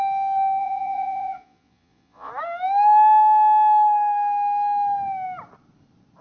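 Coyote lone-howl calls from a predator call: two long howls, each sliding up and then held steady before dropping off at the end. A third howl starts near the end with a wavering, broken beginning.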